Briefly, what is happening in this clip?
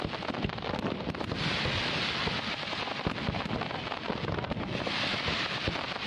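A dense barrage of fireworks: many rockets launching and bursting in quick succession, blending into one continuous crackling rumble.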